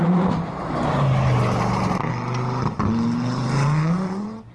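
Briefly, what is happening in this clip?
Rally car engine, still out of sight, revving hard up through the gears with the pitch climbing and falling, and sharp cracks at the gear changes.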